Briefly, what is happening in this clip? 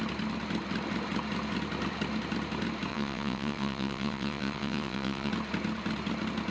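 Steady rumble of a bicycle ride along a city street.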